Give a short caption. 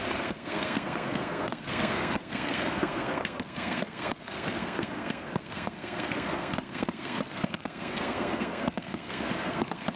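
Aerial fireworks display.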